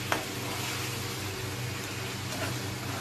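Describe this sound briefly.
Chicken pieces in gravy sizzling in a frying pan while a slotted metal spatula stirs and turns them, with a few sharp taps of the spatula against the pan. A steady low hum runs underneath.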